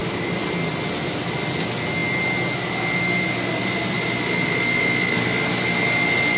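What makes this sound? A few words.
background noise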